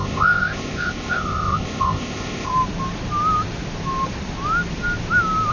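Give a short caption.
Whistling: a long, tune-like run of short notes that slide up and down.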